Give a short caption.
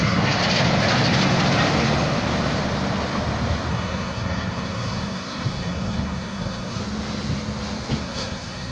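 Heavy diesel truck passing close by.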